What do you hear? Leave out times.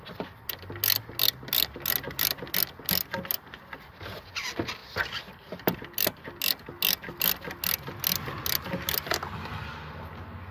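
Ratchet wrench clicking on a deep socket as it unscrews the engine coolant temperature sensor from the thermostat housing.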